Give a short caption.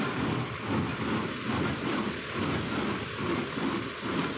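Tractor engine running under load while it drives a PTO-powered square baler picking up and compressing dry sugarcane leaves, a dense steady machine din.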